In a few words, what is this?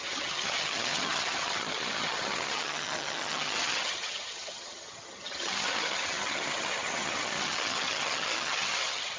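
ocean waves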